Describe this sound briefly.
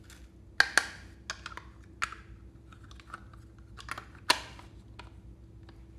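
Scattered sharp clicks and taps of hard plastic on glass: a small plastic container being handled, opened and tapped over a glass bowl as its contents are tipped in.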